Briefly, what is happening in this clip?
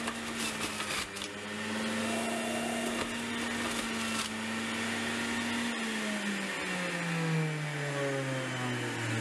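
Centrifugal juicer running on its high speed setting, grating carrots.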